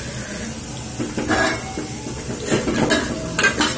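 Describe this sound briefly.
Koftas sizzling in hot oil in a metal kadhai, with a metal skimmer scraping and clinking against the pan several times as the fried koftas are lifted out.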